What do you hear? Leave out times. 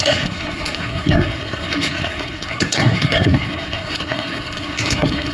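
Whole pigeons being laid one by one into a frying pan of frying onion-and-spice masala: a low frying sizzle with scattered clicks and knocks as the birds and utensils meet the pan.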